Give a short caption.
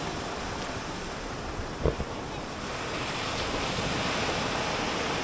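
Ocean surf washing on a beach, with wind buffeting the microphone, slowly growing louder.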